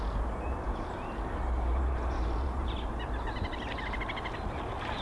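Mute swan bathing, splashing water with its wings and body, over a steady low rumble.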